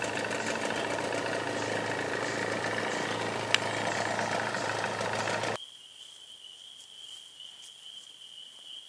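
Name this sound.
motor hum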